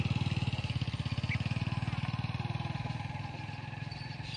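A small engine running steadily with a fast, even beat, slowly fading away over a few seconds as it moves off.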